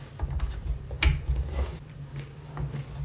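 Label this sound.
cable connector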